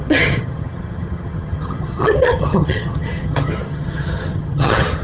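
A person's non-speech vocal sounds: a breathy sigh shortly after the start, a short voiced groan a little past the middle, and another sigh near the end.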